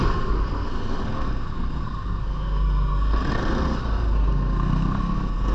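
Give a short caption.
Single-cylinder four-stroke dirt bike engine revving up and down again and again while riding, over a constant low rumble.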